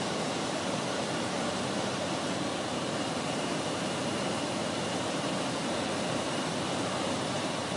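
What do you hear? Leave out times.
Cabin noise of a single-engine propeller aircraft on final approach and landing: a steady engine and propeller drone mixed with the rush of airflow, heard from inside the cockpit.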